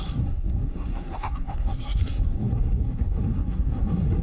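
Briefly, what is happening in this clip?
Strong wind buffeting the microphone in a steady low rumble, with goats bleating a few times, faint under the wind.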